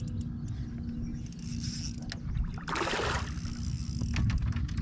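Water sloshing against a fishing boat's hull over a steady low rumble, with a louder noisy splash about three seconds in.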